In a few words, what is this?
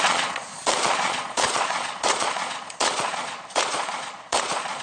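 pistol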